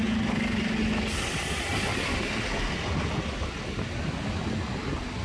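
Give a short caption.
Street traffic passing close.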